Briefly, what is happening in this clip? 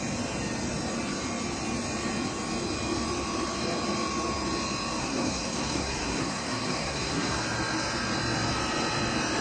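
A PVC foam board extrusion line running: a steady mechanical hum and whir with several held low tones and a few light clicks.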